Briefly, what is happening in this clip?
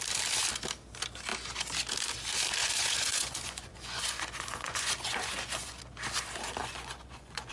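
Paper rustling and crinkling as the scrapbook-paper and paper-bag pages of a handmade junk journal are turned and handled.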